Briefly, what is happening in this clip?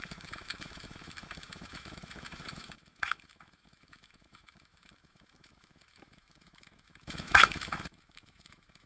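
Underwater ambience picked up by a camera in its housing: a steady hiss with a few sharp clicks.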